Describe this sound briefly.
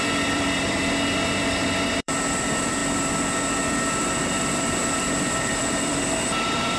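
CH-53E Super Stallion heavy-lift helicopter in flight; its three turboshaft engines, gearbox and rotors run continuously. The sound changes abruptly several times, switching between a dense, even rushing noise and a steady whine made of several distinct tones, including a high one.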